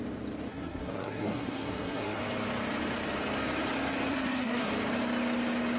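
Front-load garbage truck's diesel engine running with a steady low hum as the truck drives slowly, growing louder over the last few seconds.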